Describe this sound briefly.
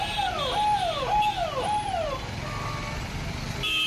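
A police SUV's siren sounding a fast, repeating wail.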